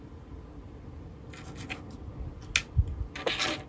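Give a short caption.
Small plastic toy kitchen pieces being handled.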